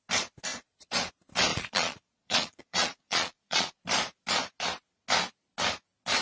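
A cat pawing over and over in short scratchy swipes, its claws raking a hard surface, nearly three strokes a second. The strokes stop about six seconds in.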